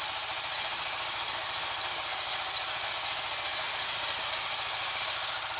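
Sawmill band saw blade ripping lengthwise through a rain tree plank: a loud, steady, high-pitched hiss and whine of the blade in the wood.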